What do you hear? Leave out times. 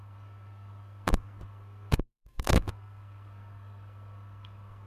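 Steady electrical hum with a few loud, sudden knocks.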